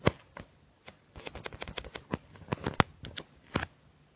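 Light, irregular clicks and taps of fingers on the smartphone and of the phone being handled, picked up by its own microphone, with a quick flurry of taps in the middle.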